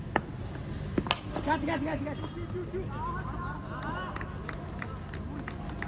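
A cricket bat strikes a tennis ball with a sharp crack about a second in, among a few smaller knocks. Men's voices then shout for a couple of seconds over a steady outdoor crowd murmur.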